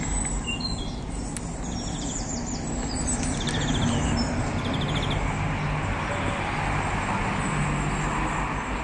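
Outdoor ambience: a steady low background rumble with small birds chirping and giving short rapid trills now and then, mostly in the first half.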